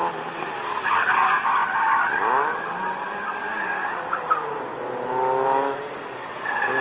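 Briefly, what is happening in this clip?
Fiat Seicento's engine revving hard through the gears and backing off over and over.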